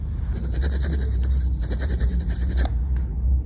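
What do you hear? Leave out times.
Small brass parts being rubbed back and forth by hand on fine wet-and-dry abrasive paper, a hissy scratching in four spells of quick strokes. A steady low hum runs underneath.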